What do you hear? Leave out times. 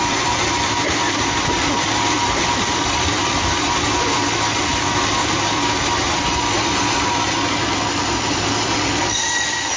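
Homemade band sawmill running steadily, a constant machine drone with a thin whine on top.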